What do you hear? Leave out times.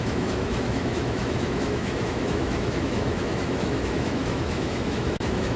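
Sulzer 6-62RTA six-cylinder two-stroke marine diesel main engine running at full speed: loud, steady engine-room noise.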